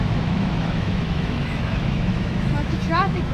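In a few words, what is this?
traffic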